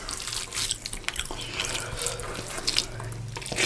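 Fingers squishing and kneading rice into oily curry on a metal plate: a busy run of small wet squelches and clicks. A louder wet sound near the end as the handful goes to the mouth.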